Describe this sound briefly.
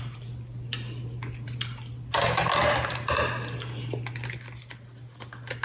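Close-miked eating sounds from a seafood boil: hard shellfish shells cracking and clicking as meat is picked out, with chewing.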